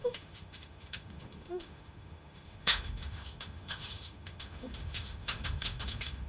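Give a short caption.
A dog's claws clicking and tapping on a hardwood floor and against a mirror as it moves about and paws at the glass: scattered sharp taps.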